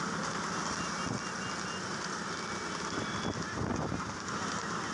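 Wind buffeting the microphone of a moving motorcycle, over the steady running of motorcycle engines close by.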